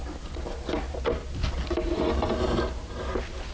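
A few light clicks and knocks as a metal window-regulator bracket is handled and set against the edge of the door glass, over a low steady hum.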